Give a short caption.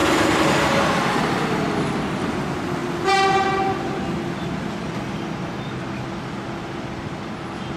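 Passenger coaches of the Argo Wilis train passing close by, their wheels rolling and clattering over the rail joints.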